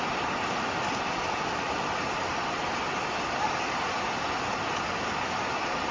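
Niagara's Horseshoe Falls: the steady rush of a huge waterfall, an even noise that never lets up.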